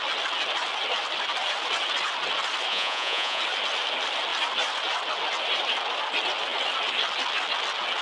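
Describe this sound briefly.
Steady road and running noise of a car driving along, heard from inside the car, an even rushing sound at a constant level.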